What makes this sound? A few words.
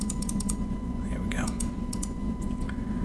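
computer mouse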